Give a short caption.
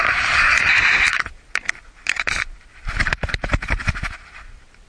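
Jolting and scraping of a dog-mounted GoPro as the dog runs through brush.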